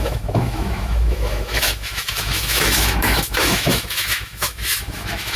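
Scratchy rustling of a paintbrush working oil paint, with irregular light clicks and taps, over a low room hum.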